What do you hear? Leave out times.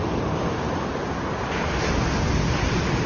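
Pacific Ocean surf breaking and washing up a sandy beach.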